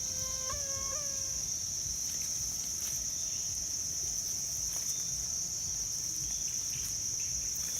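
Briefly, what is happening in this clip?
Steady high-pitched drone of forest insects, unbroken throughout, over a low steady rumble.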